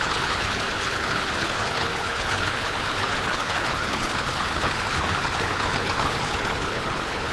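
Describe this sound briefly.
Long HO-scale model freight train rolling along the track: a steady rolling rumble of the cars' wheels on the rails, with a few brief louder clicks.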